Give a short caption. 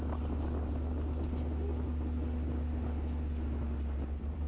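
Diesel engine of a Bucher Duro expedition truck running as it drives, heard inside the cab as a steady low drone.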